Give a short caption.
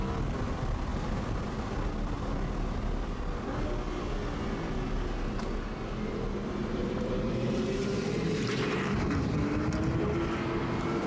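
A supercar engine accelerating hard. Its pitch climbs again and again, with a quick drop at each upshift.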